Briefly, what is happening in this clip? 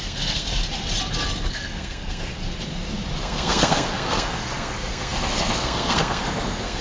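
Container freight train passing close by at speed: a steady, loud rumble of the wagons' wheels on the rails, with a run of clickety-clack wheel beats over rail joints.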